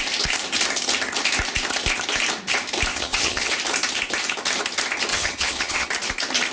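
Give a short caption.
Applause.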